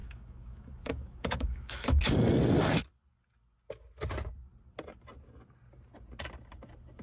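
Hand tools and hard plastic dash trim being handled while bolts are taken out of a car dashboard: scattered sharp clicks and knocks, a loud rasping burst lasting about a second, then a brief dropout to silence and more sparse clicks.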